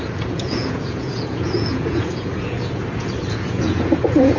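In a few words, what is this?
pigeon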